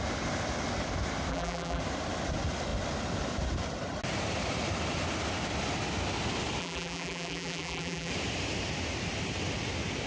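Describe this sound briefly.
Mountain creek rushing and cascading over boulders: a loud, steady white-water rush. Its tone changes abruptly a few times where separate clips are cut together.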